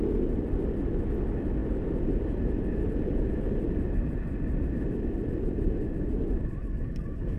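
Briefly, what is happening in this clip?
Wind buffeting an action camera's microphone in flight under a tandem paraglider.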